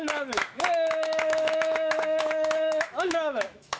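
Quick, steady hand clapping by a man. About a second in, a voice holds one long even note for roughly two seconds over the claps, with voice heard either side of it.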